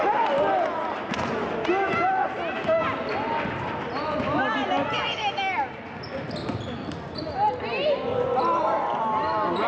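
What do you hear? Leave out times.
A basketball bouncing and being dribbled on a hardwood gym court, with players' and spectators' voices calling out throughout.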